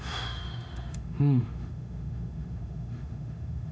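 A man breathes out audibly, then gives a short, low 'hmm' that falls in pitch, over a steady low background hum.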